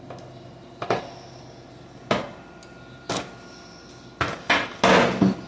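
A series of short knocks and clacks, about one a second, then a quicker cluster of louder knocks ending in a longer clatter near the end: hard objects being handled and set down on a table.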